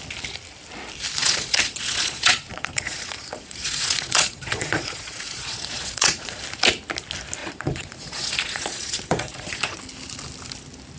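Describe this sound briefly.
Hands kneading and squishing glossy slime mixed with foam beads and tinsel: sticky crackling and many sharp popping clicks.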